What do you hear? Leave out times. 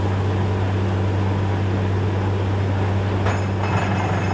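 Truck-mounted borewell drilling rig running steadily.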